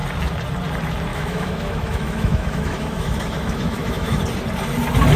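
1936 Daimler Light 15's 2-litre six-cylinder engine running as the car rolls slowly along at low speed, a steady low rumble that grows a little louder near the end.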